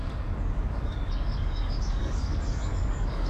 all the mornings of the ... - apr 15 2013 mon